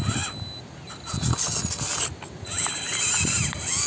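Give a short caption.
Electric motor and drivetrain of a 1:18 Absima CR-18 Pro Hunter RC crawler whining in short spurts, rising and falling with the throttle as it crawls over rock, with scattered low knocks.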